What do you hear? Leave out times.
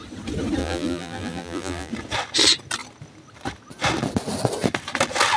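Grey francolins giving soft, low calls while pecking at dry ground. A few sharp clicks and taps sound.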